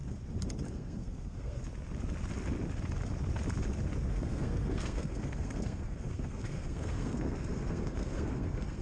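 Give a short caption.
Wind buffeting the microphone over the tyre roar and rattle of a mountain bike descending a rough dirt trail at speed, with frequent knocks from bumps.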